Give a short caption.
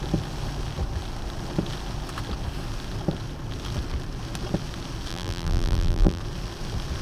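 Car driving on a rain-soaked road, heard through a dash cam inside the cabin: steady tyre and road noise with a low rumble and rain pattering.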